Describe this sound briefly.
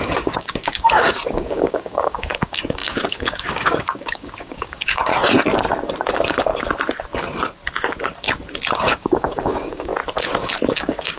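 Close-miked eating sounds: chewing and wet mouth clicks as a layered cream cake is eaten by the spoonful, in an irregular run of short sharp sounds throughout.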